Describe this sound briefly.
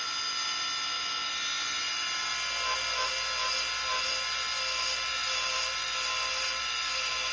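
Wood lathe running with a steady whine of several tones, as a chisel cuts the spinning walnut and green spindle blank.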